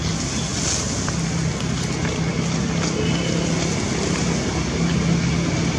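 A steady low mechanical hum like an engine running, with a constant hiss over it, growing a little louder near the end.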